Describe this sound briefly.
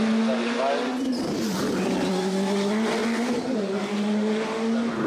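Nova NP 01 hill-climb prototype's turbocharged 1.75-litre Honda engine at full throttle uphill, its pitch rising again and again and dropping sharply at each gear change.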